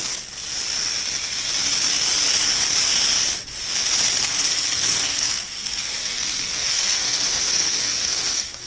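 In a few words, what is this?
electric motor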